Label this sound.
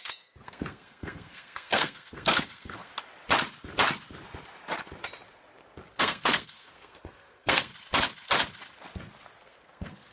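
rifle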